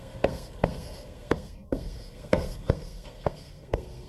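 Chalk writing on a blackboard: a faint series of short, sharp taps and scratches, about two a second.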